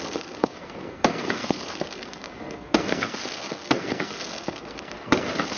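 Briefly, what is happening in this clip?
A 1-inch, 100-shot fireworks cake firing. After a quieter opening with a couple of faint clicks.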